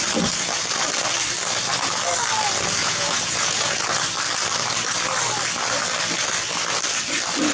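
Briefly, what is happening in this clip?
People's voices talking in the background over a continuous outdoor hubbub.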